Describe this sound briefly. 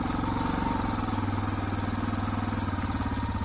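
Vehicle engine running as it climbs a rough dirt trail, its pitch rising and falling with the throttle.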